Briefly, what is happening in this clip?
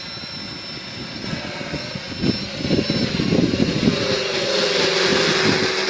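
Quadcopter's electric motors and propellers whining overhead.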